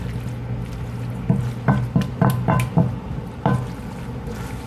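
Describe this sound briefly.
Wooden spoon stirring and scraping a skillet of ground beef, rice and diced tomatoes.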